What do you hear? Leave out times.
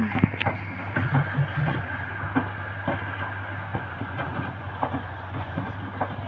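Hotpoint Ariston front-loading washing machine with its drum turning slowly through a wash, water sloshing around a load of soft toys over a steady low hum, with scattered soft knocks as the drum turns.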